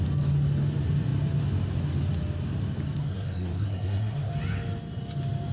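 A cricket's steady high-pitched trill runs throughout over a low rumble, with a short higher call about four and a half seconds in.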